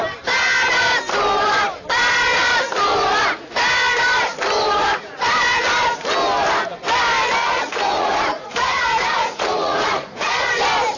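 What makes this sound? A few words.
children chanting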